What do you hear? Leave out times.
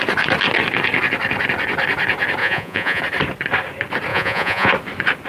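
Pencil shading quickly back and forth over a lino block.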